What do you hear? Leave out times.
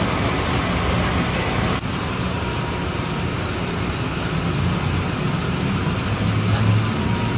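City street noise with a vehicle engine running as a steady low rumble.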